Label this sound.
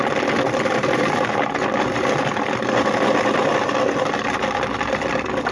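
feeder motor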